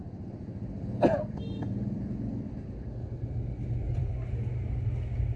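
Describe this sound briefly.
A steady low rumble.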